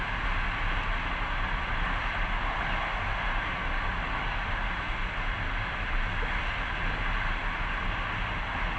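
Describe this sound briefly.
Steady running noise of a moving passenger train, heard from inside the carriage: wheels rolling along the rails with an even, unbroken rush.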